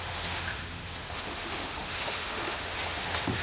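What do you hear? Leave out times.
Kayak paddle strokes and water lapping against a plastic kayak's hull as it glides through shallow water.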